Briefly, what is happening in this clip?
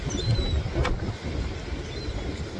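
Gusty wind rumbling on a phone's microphone, a steady low buffeting.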